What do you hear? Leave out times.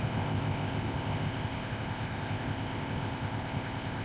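Hot-air blower of a BGA rework station running steadily, a constant whir with a low hum and a thin steady tone, blowing hot air to reflow the solder balls of BGA RAM chips onto a laptop logic board.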